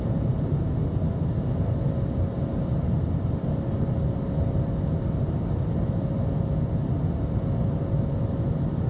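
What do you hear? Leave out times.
Airbus A320 cabin noise in flight after take-off, heard from a window seat over the wing: a loud, steady rush of jet engine and airflow, with a steady hum running through it.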